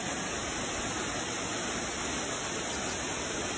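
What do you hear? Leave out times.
Tall waterfall in the Los Tilos laurel forest: water falling onto rock in a steady rush that sounds like rain.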